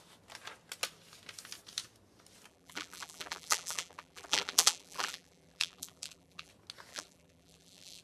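Paper rustling and a thin flattened aluminum can sheet crinkling as they are handled, with scattered small taps and clicks; the crinkling is loudest in the middle and eases off near the end.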